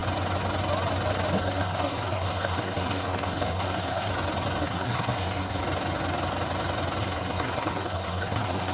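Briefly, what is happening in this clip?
Diesel engine of an HMT 5911 tractor running steadily at idle with a fast, even low throb.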